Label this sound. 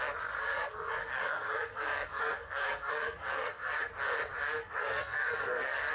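frog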